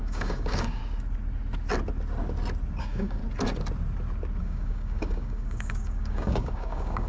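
Several knocks and scrapes as a white sheet-metal appliance cabinet is shoved against the edges of a car's hatch opening, the loudest knock near the end, over a steady low rumble.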